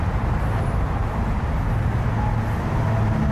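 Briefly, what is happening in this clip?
A car engine running nearby, unseen.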